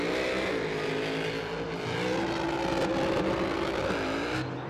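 Monster truck engine revving hard, its pitch rising and falling. The sound drops noticeably quieter about four and a half seconds in.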